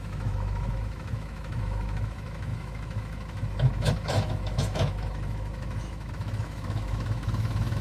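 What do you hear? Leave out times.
Diesel engines of a New Holland tractor and a JCB backhoe loader running steadily, the tractor pulling a trailer through loose, dug-up soil.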